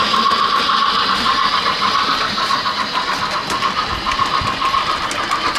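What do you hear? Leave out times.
Hornby DCC sound decoder in a model GWR Castle-class steam locomotive playing steady, rapid steam chuffs through its small onboard speaker as the model runs with its coaches, with little bass.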